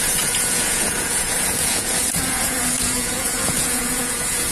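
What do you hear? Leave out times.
A honeybee buzzing faintly, with a few light clicks.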